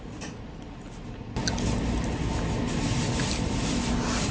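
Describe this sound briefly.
Soft handling and eating noises over room tone, with light taps and clinks of a spoon against a ceramic bowl of oatmeal.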